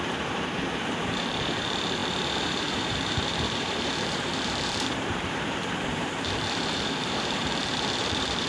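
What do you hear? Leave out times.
Small brushed DC hobby motor running on a 5 V transformerless capacitive-dropper supply.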